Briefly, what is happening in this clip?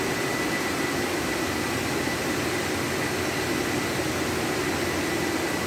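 Steady mechanical roar of French fry production-line machinery running, with a thin high whine held throughout.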